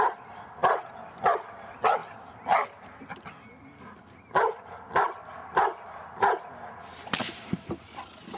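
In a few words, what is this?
dog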